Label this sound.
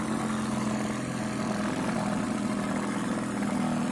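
model engine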